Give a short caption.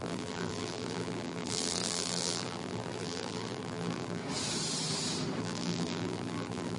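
PLA lid thermoforming machine running: a steady mechanical hum.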